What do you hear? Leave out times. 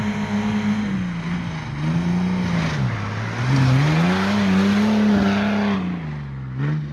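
Modified off-road 4x4's engine revving up and down repeatedly as it drives through a muddy rutted track.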